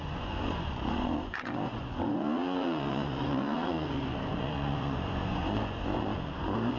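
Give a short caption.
KTM EXC 250 F's single-cylinder four-stroke engine under way off-road, its revs climbing and dropping back again and again as the bike accelerates and slows along the trail.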